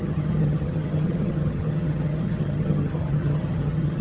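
Steady low rumble and hum inside the cabin of a Boeing 787-8 Dreamliner parked before taxi, with the aircraft's systems running.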